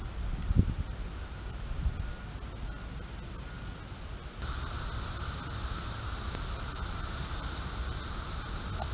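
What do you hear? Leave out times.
Meadow insects, crickets and the like, chirring steadily in high, continuous trills, one of them pulsing rapidly.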